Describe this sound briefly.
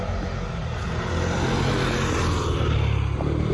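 A vehicle passing by.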